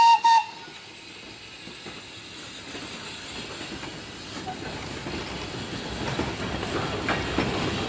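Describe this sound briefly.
Small industrial saddle-tank steam locomotive: a loud steam hiss.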